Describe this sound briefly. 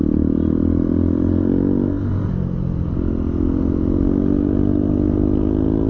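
Motorcycle engine pulling hard under acceleration.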